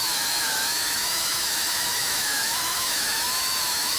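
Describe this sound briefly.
FPV quadcopter's brushless motors and propellers whining, the pitch wavering up and down with the throttle.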